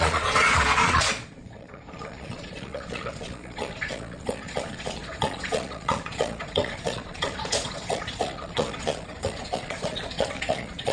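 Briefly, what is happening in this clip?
American bulldog panting hard after a run, in loud breathy stretches.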